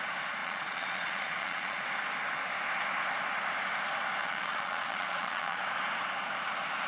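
Tractor and manure spreader running steadily, an even mechanical noise with a faint constant hum underneath and no change in pace.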